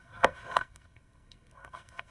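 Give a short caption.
Small knife cutting through a squirrel carcass at the backbone and ribs.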